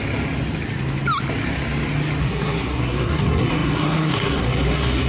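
A ringneck parakeet gives one short, sharp squawk about a second in, over a steady low mechanical hum.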